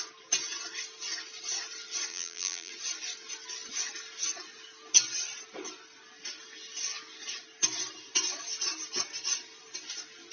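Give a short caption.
A steel spatula stirring and scraping a thick spice masala in a metal kadai while the masala sizzles after a splash of water. Frequent sharp scrapes and clicks of the spatula against the pan ride over a steady frying hiss, with a faint steady hum underneath.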